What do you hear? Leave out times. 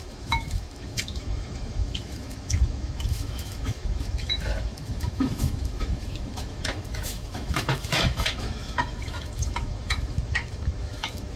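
Spoon clicking and scraping against bowls during eating, with wet mouth sounds of eating in between.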